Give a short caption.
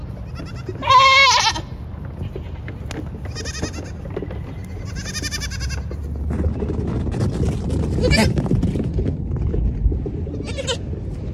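Goat kids bleating.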